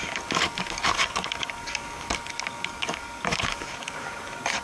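Handling noise of a handheld video camera as it is swung about: irregular clicks, taps and rustles, the sharpest about halfway through and another cluster a little later, over a faint steady high tone.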